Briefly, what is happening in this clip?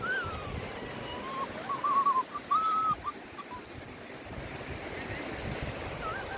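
Shallow sea surf washing up and back over the sand in a steady hiss.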